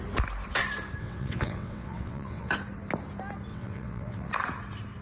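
Six sharp knocks of plastic cricket balls being struck with a cricket bat and bouncing on the hard dirt pitch.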